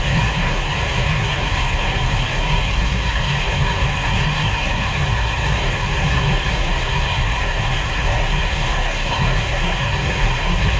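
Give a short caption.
Fighter jet cockpit noise: the jet engine and rushing air make a steady, unchanging drone with a low hum and several constant higher tones, heard from inside the cockpit.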